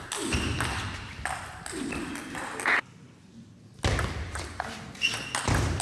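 Table tennis rally: the plastic ball clicking off rubber bats and the table in quick succession. About halfway the strokes end in a loud burst and stop for about a second, then another rally starts.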